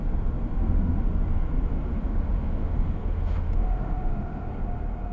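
Tram running along its track at speed, heard from the driver's cab: a deep steady rumble of wheels on rails and running gear. A steady whine joins about four seconds in.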